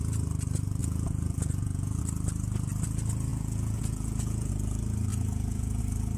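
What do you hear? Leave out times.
2013 Arctic Cat XF1100 Turbo snowmobile's turbocharged four-stroke three-cylinder engine running at a steady idle, through a homemade stainless exhaust with a muffler.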